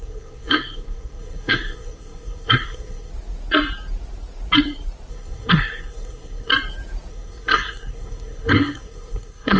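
Clock ticking once a second, timing the exam's 30-second study pause; the last two ticks, near the end, are louder.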